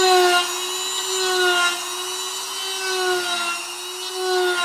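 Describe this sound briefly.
Dremel rotary tool with a Kutzall original coarse-grit burr carving a spiral twist into cherry wood: a high motor whine.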